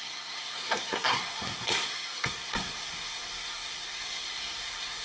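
About six sharp knocks and clicks in quick succession, the loudest near the middle, as the closed James Baroud hard-shell rooftop tent on the Jeep's roof is handled and pressed shut.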